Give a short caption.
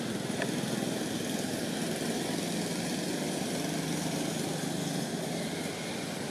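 Steady low hum of a distant engine running, with a few faint clicks.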